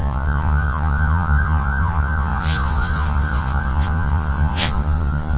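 A distant emergency-vehicle siren switching from a steady wail to a fast yelp, rising and falling about two to three times a second. It eases back into a slow wail about four and a half seconds in. A steady low rumble runs underneath.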